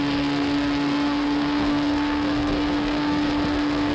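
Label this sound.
outboard motor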